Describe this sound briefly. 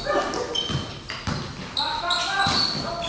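Basketball bouncing repeatedly on a hard court, with players' voices calling out during play.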